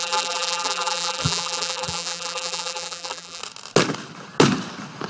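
Aerial fireworks: a long, dense crackling hiss from a burst shell, with two faint low thumps partway through, then two loud, sharp shell bursts about half a second apart near the end, each echoing.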